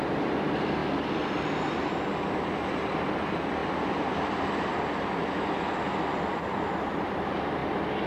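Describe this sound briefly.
A train running on the tracks through the yard: steady wheel-on-rail noise.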